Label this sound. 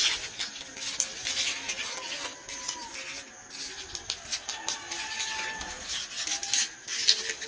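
rooster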